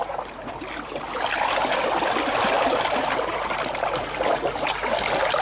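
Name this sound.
water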